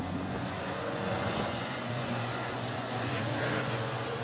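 Engines of several banger-racing cars running together round a short oval track, a steady drone with slight rises and falls in pitch.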